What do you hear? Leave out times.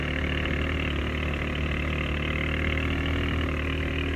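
Engine of a vehicle running steadily while driving along an unpaved road, with an even wash of tyre and road noise.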